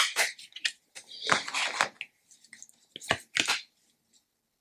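Tarot cards slid and laid down over a spread of other cards: several short papery swishes and light taps.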